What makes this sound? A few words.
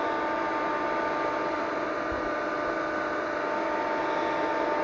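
hair dryer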